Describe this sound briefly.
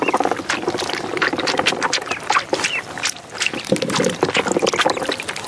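A flock of ducklings peeping continuously, many short high calls overlapping, with light splashing as they paddle in shallow water.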